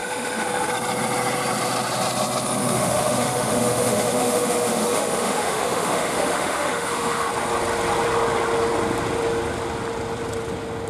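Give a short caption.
Airbus H135 (EC135) helicopter taking off from the pad and climbing away, its twin turbines giving a high steady whine over the loud rotor noise.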